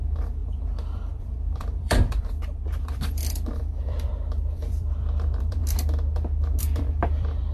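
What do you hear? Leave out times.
Scattered metallic clicks and clinks of a hand wrench turned on a Torx bit against a seized door hinge bolt of a Jeep Cherokee XJ.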